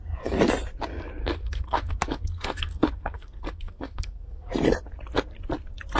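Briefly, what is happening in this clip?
Close-miked mouth sounds of a person eating: crunchy chewing and biting in quick, wet clicks, with a few longer slurps from a spoon. A steady low hum sits underneath.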